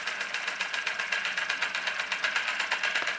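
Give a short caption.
Small twin live steam engine model running fast.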